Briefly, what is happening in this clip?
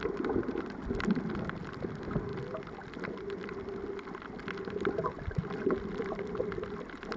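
Underwater sound: a muffled, steady water noise with a constant scatter of sharp clicks and crackles.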